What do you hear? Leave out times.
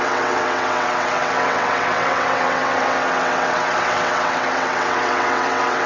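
Backpack paramotor engine and propeller running steadily in flight, a dense whine of engine tones.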